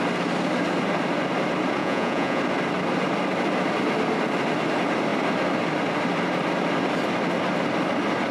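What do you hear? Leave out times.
Steady cabin noise inside a Boeing 737-800 on its approach to landing: the even rush of engine and airflow noise, with a low hum that fades in and out several times.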